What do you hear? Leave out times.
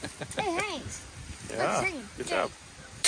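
Saker 4-inch mini cordless electric chainsaw running steadily while cutting through a log, with a steady high whine.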